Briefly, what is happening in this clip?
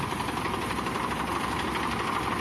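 Tracked tractor's diesel engine running steadily, with a constant drone.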